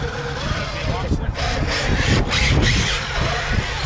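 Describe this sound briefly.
Several people talking in the background outdoors, over a steady low rumble.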